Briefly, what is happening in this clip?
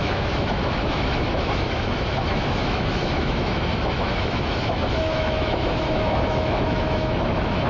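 Bangladesh Railway passenger train running at speed, heard from inside the carriage: steady loud wheel-and-rail noise with clickety-clack over the rail joints.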